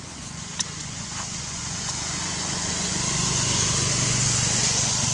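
A motor engine running steadily with a low hum, growing louder to a peak about three and a half to four and a half seconds in and then easing off, like a vehicle passing close by.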